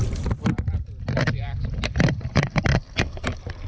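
Handling noise as the camera is picked up and moved in close: a quick series of clicks and knocks, over a low wind rumble on the microphone.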